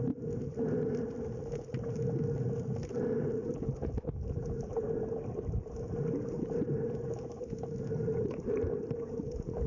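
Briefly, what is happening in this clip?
Underwater sound picked up by a snorkeler's camera.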